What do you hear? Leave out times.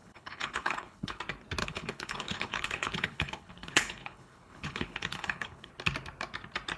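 Typing on a computer keyboard: quick runs of key clicks in bursts.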